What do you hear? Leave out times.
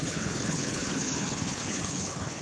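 An engine running.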